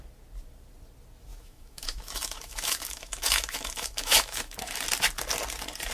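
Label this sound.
foil wrapper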